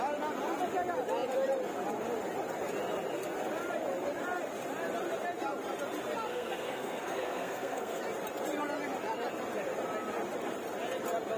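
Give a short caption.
Busy crowd chatter: many voices talking at once, steady throughout, with no single voice standing out.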